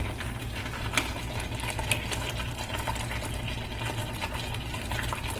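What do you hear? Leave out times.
A serving spoon scraping and clinking against a pot of simmering mole sauce and a plate as chicken thighs in mole are ladled out, with faint bubbling and a low steady hum underneath.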